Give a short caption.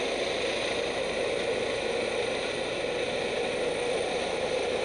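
Rescue helicopter's turbine engine and rotor running steadily as it lifts off and climbs away, with a thin high whine.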